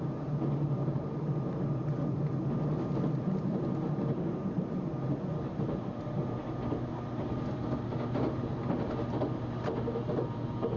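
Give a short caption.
Inside the cabin of a Sonic limited express tilting electric train running fast: a loud, steady rumble of wheels on the rails with a low hum under it.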